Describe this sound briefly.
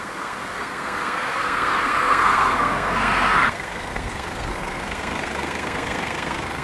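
Jet engine noise of a Boeing 767-300ER airliner flying at a distance.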